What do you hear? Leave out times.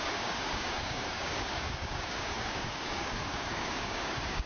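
Water overflowing the face of a concrete dam spillway, a steady, heavy rushing.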